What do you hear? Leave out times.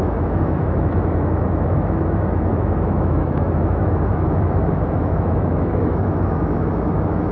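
Steady drone of ship's engine-room machinery: a low hum under an even rushing noise, unchanging throughout.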